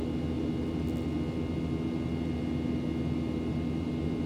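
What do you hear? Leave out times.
Jet airliner's engines and airflow heard from inside the passenger cabin in flight: a loud, steady drone with a strong low hum and faint high whines above it.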